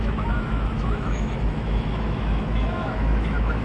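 Outdoor ambience: indistinct voices of people nearby over a steady low rumble.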